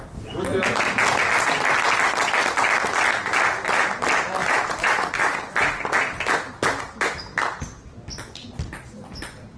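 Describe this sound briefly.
Table tennis ball clicking off bats and the table in a rally, in a stretch of sparse separate clicks with one heavier knock, set between two loud stretches of dense hall noise that PANN hears as voices.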